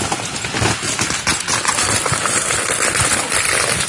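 Footsteps and rolling suitcase wheels crunching and rattling over a dirt path, a rapid, irregular clatter of small clicks.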